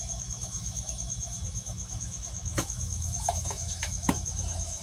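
A cricket chirping in a fast, even, unbroken pulse, with a few sharp clicks of plastic deli cups being handled about three and four seconds in.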